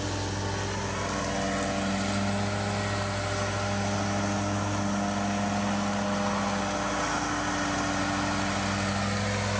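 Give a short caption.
Commercial lawn mower engines running steadily while cutting grass, the engine pitch dipping and rising slowly a few times.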